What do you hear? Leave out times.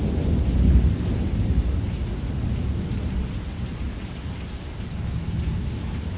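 Rain-and-thunder ambience.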